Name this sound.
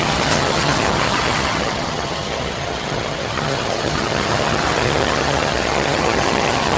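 ocean waves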